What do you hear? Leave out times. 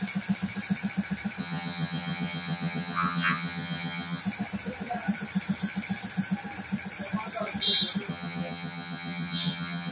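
Air compressor running with a rapid, even pulsing beat, supplying a gravity-feed paint spray gun that hisses faintly as it sprays paint onto a car panel.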